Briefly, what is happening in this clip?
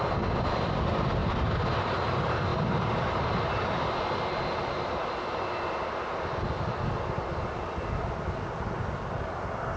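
Embraer E190-E2 jet engines (Pratt & Whitney PW1900G geared turbofans) running.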